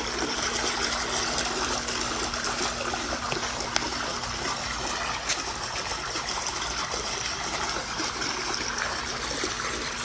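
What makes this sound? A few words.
water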